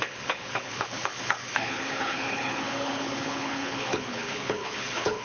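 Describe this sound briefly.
Sharp, irregular clicks and scrapes of a knife scraping and trimming leather at a boot's toe, over a steady low hum.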